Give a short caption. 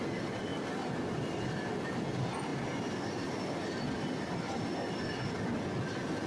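Wire stranding machine running steadily, its rotating cage and bobbins giving a continuous mechanical clatter and rumble, with short high squeaks coming and going.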